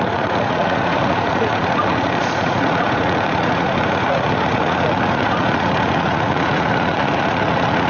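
Fire truck's diesel engine idling steadily.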